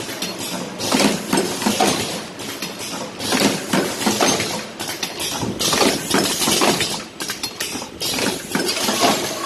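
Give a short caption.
Automatic blister-board cartoning machine running: a dense, irregular clatter of metal clicks and knocks from its moving parts as it folds and fills cartons.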